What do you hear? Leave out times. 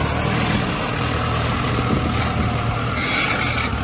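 New Holland 9010 tractor's diesel engine running steadily under load while pulling a five-tyne cultivator through field stubble, a continuous low engine hum with noise from the work above it.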